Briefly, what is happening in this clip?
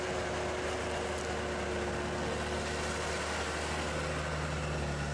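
Bobcat T300 compact track loader's diesel engine running steadily as the machine works its pallet forks into a pile of logs.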